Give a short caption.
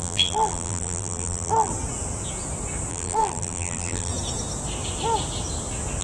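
A steady high drone of insects.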